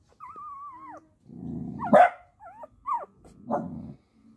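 A dog whines in one long wavering note, then gives a loud sharp bark about two seconds in, followed by short yelping whines and a second, softer bark.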